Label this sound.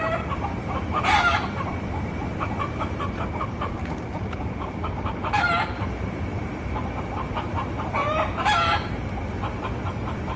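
rooster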